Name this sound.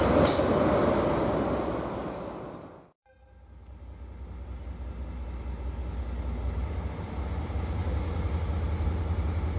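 diesel locomotive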